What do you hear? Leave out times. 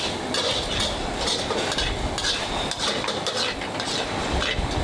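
Metal ladle stirring and scooping in an aluminium pot of boiling soup, with repeated clinks against the pot over a steady bubbling hiss.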